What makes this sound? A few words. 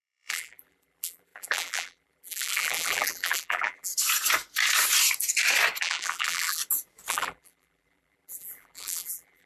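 paper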